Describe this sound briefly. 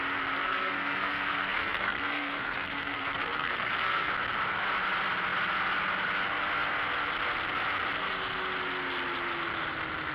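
A BMW 528e's 2.7-litre straight-six engine is heard from inside the bare race-car cabin under loud wind and road noise.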